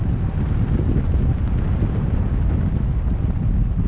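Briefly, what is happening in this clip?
Steady, loud wind rush buffeting the action camera's microphone, from the speed of a kick scooter (footbike) coasting fast downhill.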